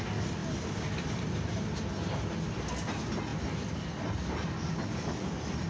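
BKM-60102 tram running along its track, heard from inside the passenger cabin: a steady low rumble of wheels on rails and running gear.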